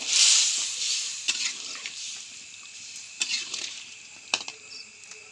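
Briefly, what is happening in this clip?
Boiled chickpeas and potatoes hit hot oily masala in a kadai and sizzle loudly.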